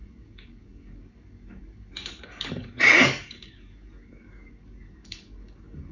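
A short, loud, breathy mouth noise about two and a half seconds in, from a person drinking a shot, over a quiet room with a few faint clicks.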